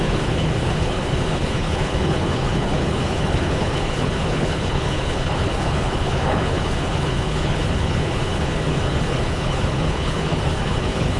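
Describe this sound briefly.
Steady cockpit noise of an Airbus A320 taxiing with its engines at idle: a constant low rumble with a faint steady whine above it, unchanging throughout.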